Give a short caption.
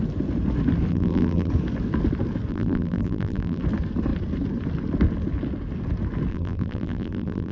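Bicycle tyres rolling over a gravel path, picked up by a phone mounted on the bike: a steady low rumble with dense crackling.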